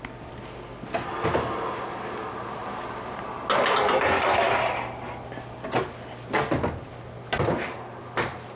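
A metal muffin pan sliding onto a wire oven rack with a scrape and rattle about three and a half seconds in, then the oven door swinging shut with a few short knocks.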